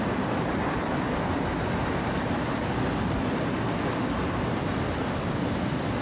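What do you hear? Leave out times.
Steady rushing street ambience with no distinct events, like wind on the microphone mixed with traffic noise.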